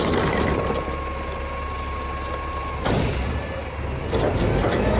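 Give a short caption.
A Mack LEU CNG garbage truck's natural-gas engine idling while recycling is tipped by hand into its McNeilus rear-loader hopper.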